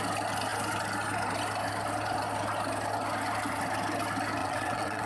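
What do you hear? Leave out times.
Skyroad tracked rice combine harvester running.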